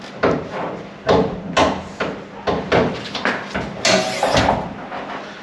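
Bonnet of a Toyota Supra Turbo being unlatched and lifted open by hand: a string of short clicks and knocks from the latch and bonnet, the loudest a little after four seconds in.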